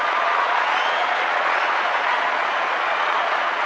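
Recorded crowd applause played in over the show: steady, even clapping without speech.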